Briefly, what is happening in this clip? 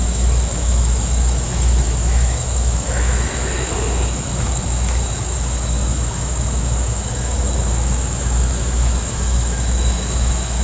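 A steady, high-pitched drone of summer insects in chorus, over a low pulsing rumble.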